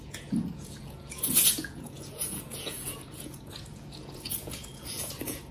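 Eating sounds: chewing and biting, with scattered small clicks and clinks of cutlery and dishes, and one louder crunch or clatter a little over a second in.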